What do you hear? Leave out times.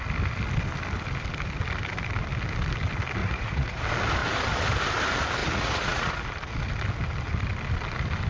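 Wind buffeting a helmet-mounted camera's microphone during a fast ski descent, a steady low rumble.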